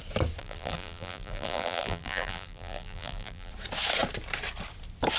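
Plastic shrink-wrap being torn and crinkled off a sealed trading-card box, with an irregular run of crackles and rustles.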